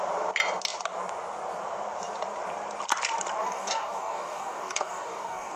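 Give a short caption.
A hand pressing and kneading fluffy slime in a glass bowl: a steady crackling hiss, with a few sharper clicks.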